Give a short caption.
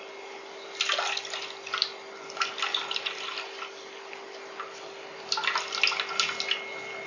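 Wet ground coconut paste being squeezed by hand in a steel mesh strainer, coconut milk dripping and trickling into a steel bowl in three bursts of wet crackling and splashing.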